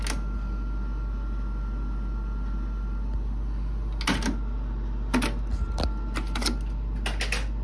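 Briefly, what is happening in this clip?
JVC TD-W95 cassette deck's transport buttons and tape mechanism clicking and clunking as they are operated: sharp mechanical clicks, single and in quick clusters, over a steady low hum.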